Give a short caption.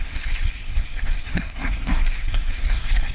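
Mountain bike riding fast down a dirt trail: tyres running over dirt and roots.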